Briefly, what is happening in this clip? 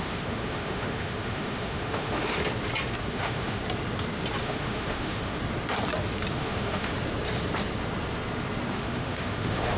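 Steady hiss and rumble of a street-food stall's rib cooking, with a few sharp clicks and knocks.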